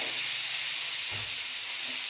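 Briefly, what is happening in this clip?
Diced ingredients frying in hot oil in a stainless steel frying pan.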